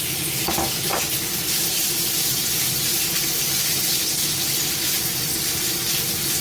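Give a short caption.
Marinated chicken pieces sizzling as they fry in a hot nonstick pan on a gas burner.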